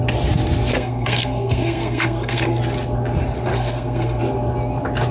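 A spread of oracle cards being gathered up off a wooden surface and handled, with scattered light clicks and slides over a steady low hum.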